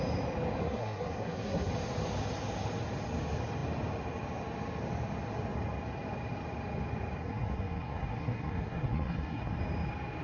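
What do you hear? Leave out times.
Shinkansen train running at speed, heard from inside the car: a steady rumble with a faint, constant high whine over it.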